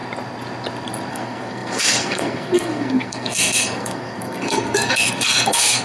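A person chewing soft, chewy candy close to the microphone: scattered bursts of wet mouth noise starting about one and a half seconds in, with a brief closed-mouth murmur.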